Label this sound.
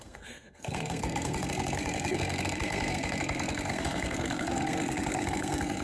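chainsaw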